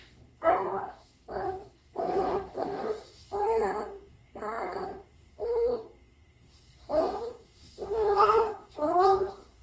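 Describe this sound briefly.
Young female kitten, about three months old, calling over and over in short, bending yowls, about a dozen in quick succession. This is heat-like calling, which the owner suspects is her first heat.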